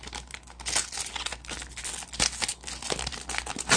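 Plastic wrapper of a trading-card cello pack crinkling and tearing as the pack is ripped open and the cards pulled out: a run of irregular crackles, loudest about a second in and near the end.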